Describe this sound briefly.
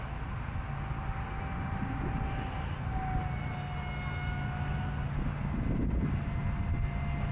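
Radio-controlled foam-board slender delta plane's motor and propeller whining in flight: a steady high tone that wavers as the plane manoeuvres and gradually drops in pitch.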